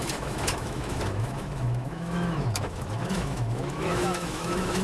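Ford Fiesta R5 rally car's turbocharged four-cylinder engine heard from inside the cockpit, its pitch dropping in a series of steps as the driver brakes hard and downshifts from high speed into a slow corner, then rising again near the end as the car accelerates out. A couple of sharp cracks sound over it.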